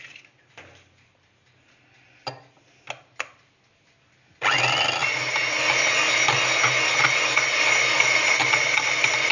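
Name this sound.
hand mixer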